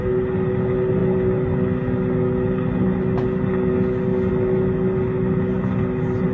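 A 1928 Victor 78 rpm orchestral record playing on a 1927 Sonora Philharmonic phonograph: a soft, steadily held chord in the middle range over constant record surface noise.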